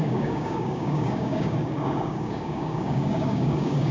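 Manchester Metrolink tram running along the track, heard from inside the passenger saloon: a steady low rumble of the moving tram.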